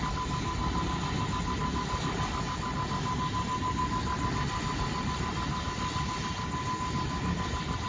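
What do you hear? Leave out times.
Turbine helicopter starting up: a steady high turbine whine with a faint pulsing, over a low rumble, while the two-bladed main rotor turns slowly.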